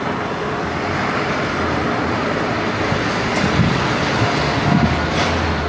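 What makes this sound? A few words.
diesel train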